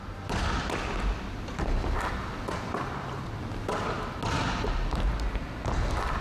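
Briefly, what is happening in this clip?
Basketballs bouncing on a hardwood gym floor: irregular sharp thuds, each echoing through the large hall.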